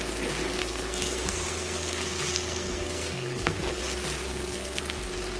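Beaten eggs cooking in melted butter in a nonstick skillet, a soft steady sizzle, with one light tap from a spatula pushing at the omelette's edge about halfway through.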